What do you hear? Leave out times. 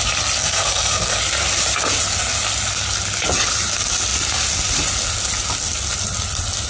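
Mustard and cumin seeds crackling and popping in hot oil.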